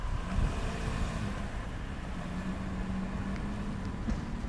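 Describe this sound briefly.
Motor vehicle driving: a steady low rumble of engine and road noise.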